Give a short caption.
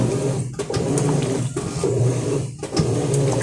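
Electrolux LM08 top-loading washing machine agitating a load of wet fabric: a steady motor hum with water sloshing.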